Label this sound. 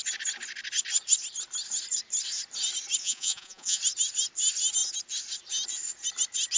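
great tit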